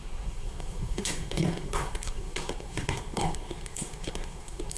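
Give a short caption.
Scattered light clicks and taps of a spoon and plastic paint tubs being handled as thick paint is scooped and stirred.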